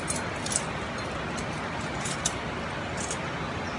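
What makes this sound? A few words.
climbing gear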